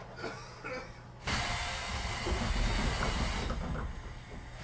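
Compressed air hissing sharply from the pneumatic doors of a JR Central 373 series electric train as they close before departure. The hiss starts suddenly about one and a half seconds in and lasts about two seconds, with a low rumble beneath it. A few faint knocks come before it.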